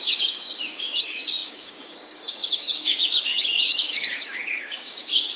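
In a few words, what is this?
bird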